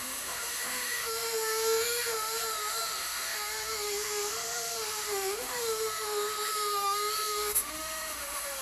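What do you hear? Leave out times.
Black & Decker rotary tool fitted with a small grinding wheel, running at high speed as it grinds out the edge of a round hole in a mower's control panel.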